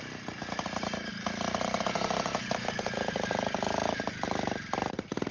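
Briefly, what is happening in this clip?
Classic trials motorcycle engine running at low revs through a muddy section. The throttle is opened and closed repeatedly, so the engine note rises and falls.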